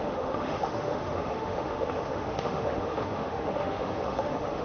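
Oil sizzling and bubbling steadily around shrimp-stuffed sandwich-bread rolls frying in a pan, with a few faint crackles.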